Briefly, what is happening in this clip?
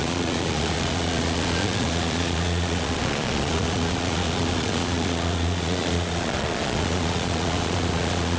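2006 Pontiac GTO's 6.0 L LS2 V8, fitted with Kooks long-tube headers, off-road mid-pipes and a Borla cat-back exhaust, running on a chassis dyno, heard as a loud, steady rush of noise over a low rumble.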